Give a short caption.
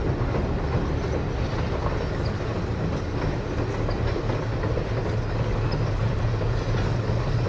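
Excursion passenger train rolling across an elevated trestle bridge: a steady rumble and clatter of the cars' wheels on the rails.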